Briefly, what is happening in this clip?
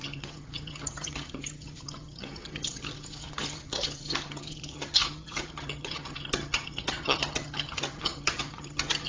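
Close-miked ASMR eating: two people biting and chewing soft fresh figs, a continuous run of small wet mouth clicks and smacks, with a steady low hum underneath.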